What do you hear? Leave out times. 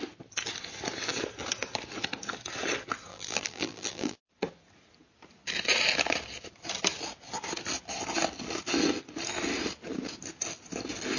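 Close-up crunching of ice being chewed and bitten, a dense run of crisp cracking crunches.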